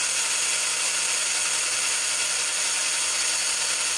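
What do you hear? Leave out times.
Cordless drill running steadily as a Drillpro M8×1.25 combination drill-tap bores through and threads 3 mm aluminium angle.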